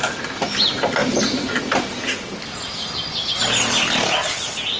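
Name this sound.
bird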